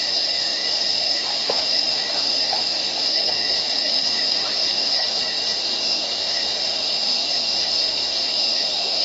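Steady nighttime chorus of insects: a continuous high-pitched trill that holds an even level throughout.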